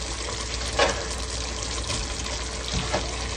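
Pork cooking in its own juices in a pot, a faint steady sizzle with fine crackling, and a few soft knocks as chopped onions are tipped in from a glass bowl.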